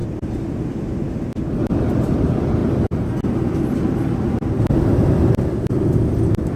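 Steady low rumble of a vehicle in motion, broken by a few very brief dropouts.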